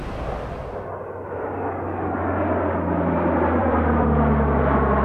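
Four-engine turboprop aircraft, NASA's P-3, with its engines running. A steady drone comes in about a second in and slowly rises in pitch and loudness.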